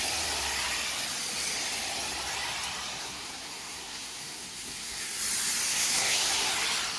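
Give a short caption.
Steady rain falling on a wet road, with three or four vehicles passing one after another, each a swell of tyre hiss through the water that rises and fades away.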